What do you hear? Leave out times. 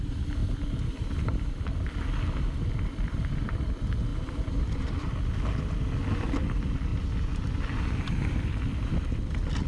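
Wind rushing over the microphone and the steady rumble of a Yeti SB66A mountain bike's tyres on a dirt trail at descending speed, with occasional knocks and rattles from the bike over bumps.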